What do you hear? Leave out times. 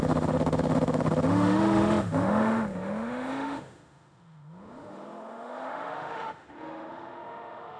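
Twin-turbo Camaro drag car's engine running with a steady, choppy rumble.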